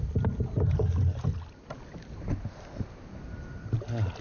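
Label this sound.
fishing handling noise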